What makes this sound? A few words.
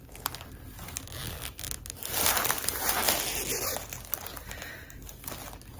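plastic packaging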